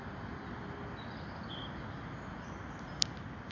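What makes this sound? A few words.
traffic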